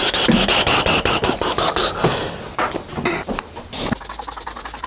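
Scattered clicks, knocks and scraping as objects are handled and moved around to clear space, with a quick run of faint ticks near the end.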